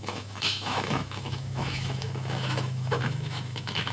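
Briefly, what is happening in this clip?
Gloved fingers working a rubber dam sheet down over the teeth of a model jaw: quiet rubbing and stretching of the latex, broken by three sharp clicks.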